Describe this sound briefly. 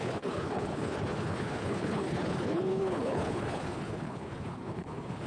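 Fairly strong surf breaking and washing up a sandy beach, with wind blowing on the microphone.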